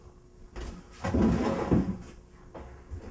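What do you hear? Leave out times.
Kitchen cupboard doors knocking and rattling.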